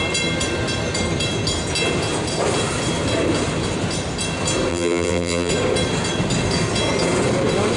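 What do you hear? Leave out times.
A string of loaded-style coal gondolas rolling past over a grade crossing: a steady rumble of steel wheels on rail with quick, repeated clicking as the wheels cross the joints. Faint thin high-pitched tones ring over the top.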